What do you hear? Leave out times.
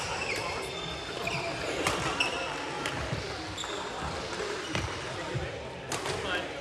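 Badminton rally in a large sports hall: sharp racket hits on the shuttlecock and players' footfalls on the court floor, echoing in the hall, with people talking throughout.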